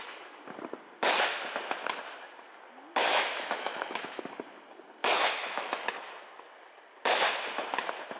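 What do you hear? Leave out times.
Outlaw Justice, a 36-shot 500-gram consumer fireworks cake, firing its shots in sequence.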